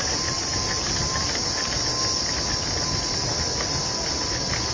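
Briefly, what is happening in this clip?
Steady high-pitched insect chorus, with a low rumble underneath.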